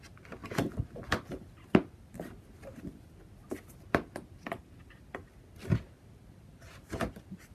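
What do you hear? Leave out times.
Softcover paper doll books being handled.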